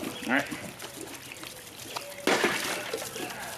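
Khopesh blade hitting a water-filled plastic gallon jug once, a sharp hit about two seconds in that cuts into the jug but not all the way through. Water trickles and splashes from the jug.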